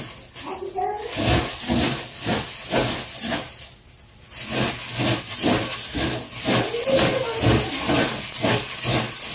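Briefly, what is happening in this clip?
Dry flattened green rice flakes being tossed and mixed by hand in a bowl: a quick, irregular rustling and crackling.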